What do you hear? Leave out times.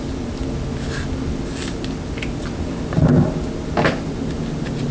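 Bananas being peeled by hand: soft tearing and rustling of the peel.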